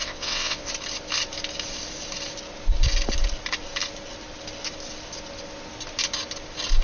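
Hand trowel scraping and smoothing damp sand-and-Portland-cement deck mud in short gritty strokes, with two dull thumps, about two and a half and six and a half seconds in, as tools are handled.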